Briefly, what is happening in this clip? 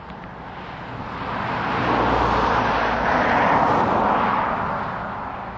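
Tractors and a trailed potato harvester passing close at work.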